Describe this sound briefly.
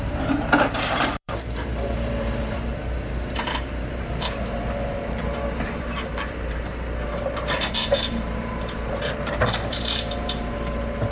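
Hitachi tracked excavator's diesel engine running steadily under load, with scattered knocks and clanks as its steel tracks and bucket work over felled logs.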